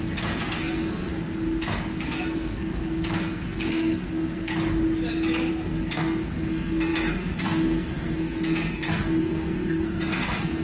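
An automatic Malabar paratha production line running: a steady motor hum with sharp metallic clacks recurring irregularly, about once or twice a second.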